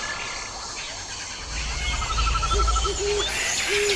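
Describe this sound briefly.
Forest birds calling.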